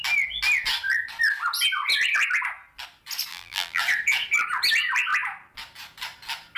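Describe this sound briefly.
White-rumped shama (murai batu) singing loudly and without let-up: long runs of rapid, varied whistled and chattering phrases laced with sharp clicks, broken by a few brief pauses.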